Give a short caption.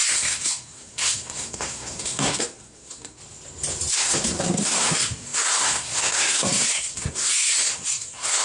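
Plastic food containers being handled and stacked onto freezer shelves: irregular rustling and scraping of plastic.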